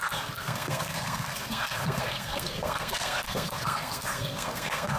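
Village animal noises, short grunting calls among clucking chickens, with two sharp slaps about a second in and near the end, plausibly rough pats on a pig's neck.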